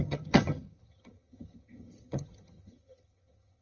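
Door of a wooden toy kitchen's oven being knocked and pushed by a small child's hand: a quick cluster of wooden knocks about half a second in, the loudest of them, then another knock a little past two seconds, with faint handling ticks between.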